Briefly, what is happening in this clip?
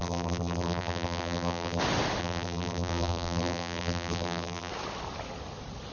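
Sea waves breaking and washing in.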